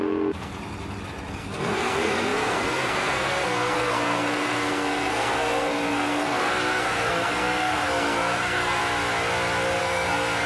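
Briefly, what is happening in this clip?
Drag racing car engines at high revs.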